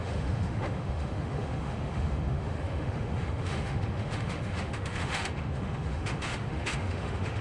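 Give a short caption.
Steady low rumble of city background noise, typical of distant road traffic.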